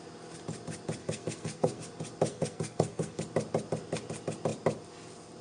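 Fabric marker tip tapped rapidly against a fabric flower on a plastic-wrapped countertop while stippling on dye, about six light taps a second for around four seconds, starting about a second in.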